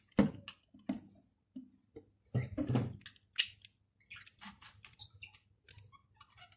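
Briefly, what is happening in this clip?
Plastic Lego pieces being handled and pressed together: scattered sharp clicks.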